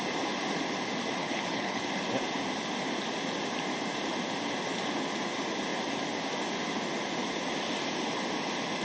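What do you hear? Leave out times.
River water running steadily over rocks and through a riffle in a shallow, rocky stream.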